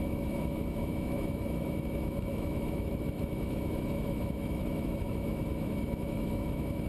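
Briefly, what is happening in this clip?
Cruiser motorcycle running at a steady highway cruise, its engine note even and unchanging under a heavy rush of wind and road noise.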